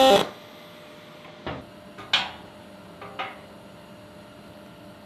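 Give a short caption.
Workshop power tools at work on metal, in edited snippets.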